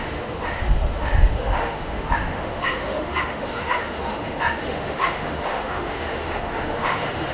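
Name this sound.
dog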